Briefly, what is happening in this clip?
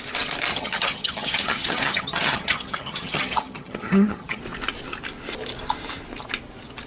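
A person chewing and smacking mouthfuls of soy-marinated raw salmon and rice close to a microphone, in clusters of mouth noises with quieter pauses between.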